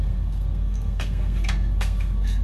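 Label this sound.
cutlery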